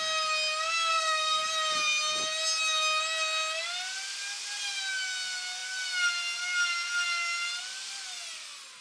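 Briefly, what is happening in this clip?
Handheld electric router (DCA) running at high speed, a loud steady whine, while routing the edge of a round pine tabletop.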